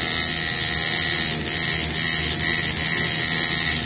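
Coil tattoo machine running steadily, a dense electric buzz of its armature bar striking the contact screw, cutting off right at the end. It is set up as a colour packer and running really nice.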